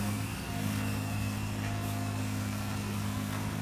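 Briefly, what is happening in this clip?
Engine of a truck-mounted auger drill rig running steadily under load as the auger bores a foundation pier hole in soil.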